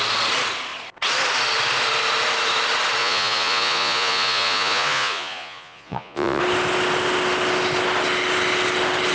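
Angle grinder with an abrasive disc grinding the rough edge of an oak slab, then winding down about five and a half seconds in. A different small motor then starts and runs with a steady hum.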